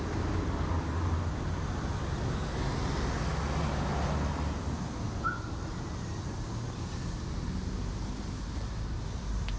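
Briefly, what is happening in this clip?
Street traffic on a city avenue: a steady rumble of passing cars.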